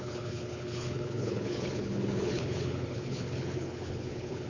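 A steady low mechanical hum made of several held tones, with a few faint light ticks over it.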